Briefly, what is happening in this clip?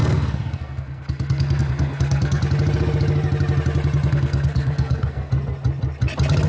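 Kawasaki 250 Meguro SG's single-cylinder four-stroke engine running just after starting, now that the bike has been repaired.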